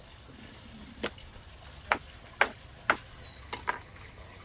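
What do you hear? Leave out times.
A knife cutting up raw whole chickens on a wooden cutting board: scattered sharp knocks of the blade meeting the board, with short wet cutting and handling noises between.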